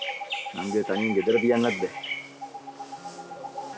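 A short line of spoken Sinhala dialogue with birds chirping in the background. After the speech stops, about two seconds in, a faint low steady drone carries on under the birdsong.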